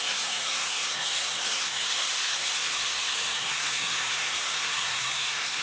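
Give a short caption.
Roco H0 model of an SBB Re 460 electric locomotive running around the layout with double-deck coaches.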